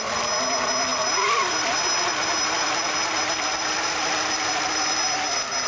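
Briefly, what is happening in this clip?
Electric motor of a 1/6-scale RC monster truck whining steadily as its tyres churn through pond water.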